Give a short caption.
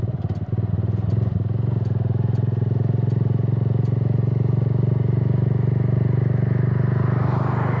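Motorcycle engine running steadily at low revs, its level dipping and rising a few times.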